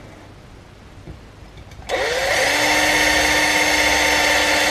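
Cordless drill starting about two seconds in, its motor whine rising quickly then holding steady as a 2.5 mm bit drills out a hole in a metal mirror-holder plate to the tapping size for an M3 thread.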